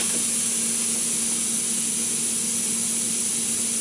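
A dual-coil solenoid valve clicks as its closed-side coil is energized. Compressed air then hisses steadily through the high-pressure pneumatic actuator and its speed controls as the butterfly valve slowly strokes closed.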